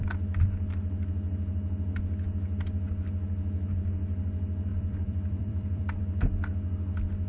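Computer keyboard keystrokes, a few scattered clicks with long gaps between them, over a steady low electrical hum.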